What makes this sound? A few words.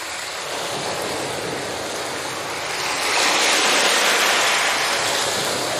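ocean waves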